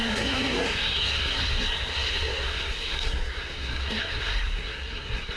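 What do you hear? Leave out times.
Off-road racing engine revving up and down over the terrain.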